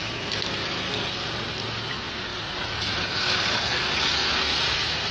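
Road traffic going by steadily, engines and tyre noise, with one louder pass of tyre hiss about three seconds in. Wind buffets the microphone.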